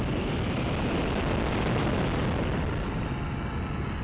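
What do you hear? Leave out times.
Onboard sound of an FPV model aircraft in flight: loud wind rush on the camera's microphone under a steady motor drone that wavers slightly in pitch.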